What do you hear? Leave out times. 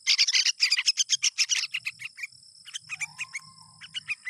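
Yellow-vented bulbul fledglings begging.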